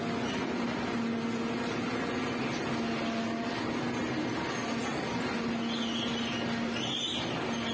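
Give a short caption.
Epiroc Häggloader mucking loader running under load while its arm digs into blasted rock: a loud, steady machine drone with a constant hum.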